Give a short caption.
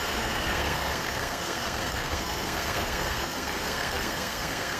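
Sudden heavy downpour on wet paving stones.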